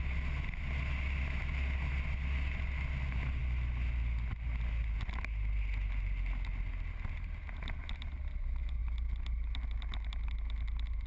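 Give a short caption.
Motorcycle riding at road speed: a steady rush of wind on the action camera's microphone with the engine's low drone underneath.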